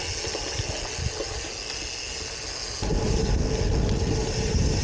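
Gravel bike tyres rolling over a leaf-covered dirt trail, a steady hiss and crunch with wind on the microphone. A little past halfway the sound switches abruptly to a louder rumble of tyres on rough, cracked pavement with heavier wind noise.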